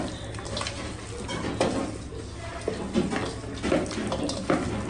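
Raw chicken wings being mixed by hand with spice powder in a stainless steel bowl: the meat is rubbed and tossed around the bowl, with about four sharp knocks of meat and hand against the metal.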